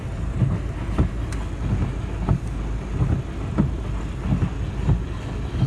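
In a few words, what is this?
freight train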